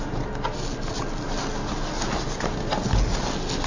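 A cardboard box being handled and opened by hand: scattered light knocks and scrapes of the cardboard, with a dull thump about three seconds in, over a steady background hiss.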